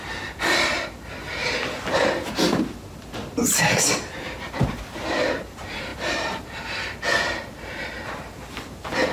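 A man breathing hard and panting mid-burpee, worn out from exertion, with loud noisy breaths about once a second; the strongest comes about three and a half seconds in. A dull thud just past halfway.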